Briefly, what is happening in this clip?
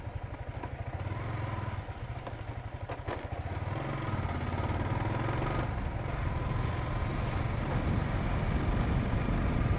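Yamaha motor scooter's engine running while riding, with wind and road noise on the handlebar-mounted camera's microphone; loudness dips a couple of times along the way.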